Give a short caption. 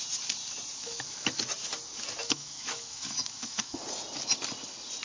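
Scattered light clicks, taps and rubbing as a rubber fan belt is worked by a gloved hand past the fan blades of a John Deere 35C mini excavator's diesel engine during a belt replacement.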